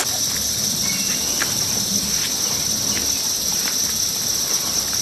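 A steady, high-pitched drone of insects in the forest, with a few faint scattered ticks.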